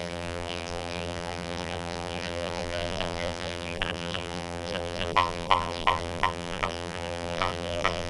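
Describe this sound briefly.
Wild birds calling.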